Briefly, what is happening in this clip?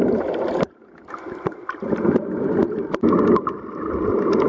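Water sloshing at the surface against the camera.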